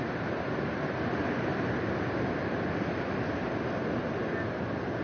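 Steady rushing noise of ocean surf and wind, even in level with no separate events.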